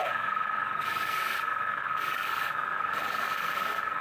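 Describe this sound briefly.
Handheld air gun running with a steady high whine as it blows across wet resin.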